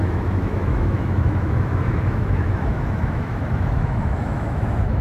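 Steady low rumble of outdoor road traffic, an even noise with no distinct events.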